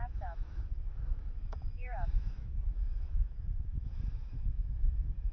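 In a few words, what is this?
RC airplane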